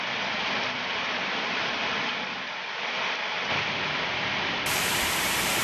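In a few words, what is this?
rain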